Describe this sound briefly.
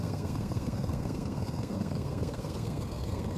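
Engine-driven concrete mixer running steadily as it churns a batch.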